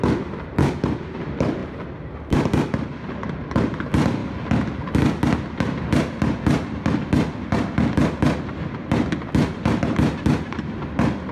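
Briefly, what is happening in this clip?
Fireworks display.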